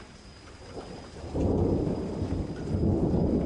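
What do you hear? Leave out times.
Steady rain with two rolls of thunder.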